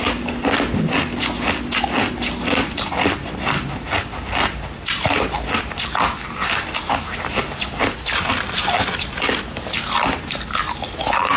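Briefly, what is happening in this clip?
Biting and chewing packed crushed ice.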